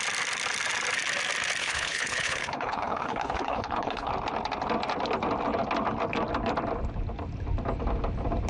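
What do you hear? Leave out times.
Many plastic balls rolling and clattering down translucent plastic marble-run tracks, a continuous dense rattling rumble.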